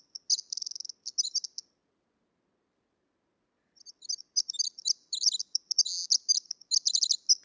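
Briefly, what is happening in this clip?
Pacific wren singing.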